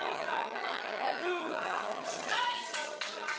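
Ringside voices of spectators calling out and chattering, with a few short sharp smacks near the end.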